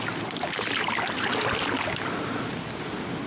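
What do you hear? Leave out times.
River water lapping and trickling against the hull of a drifting inflatable canoe, with small irregular splashes.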